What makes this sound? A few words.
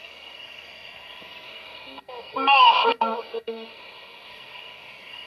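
ghost radio app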